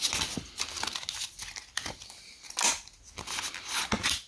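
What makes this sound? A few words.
booster pack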